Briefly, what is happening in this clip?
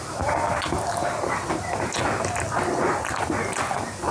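Close-up eating sounds: chewing with wet mouth smacks and irregular sharp clicks, mixed with fingers working rice and curry on a steel plate.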